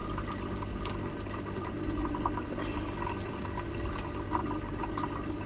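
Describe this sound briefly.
Steady trickling and bubbling of water from an aquarium filter.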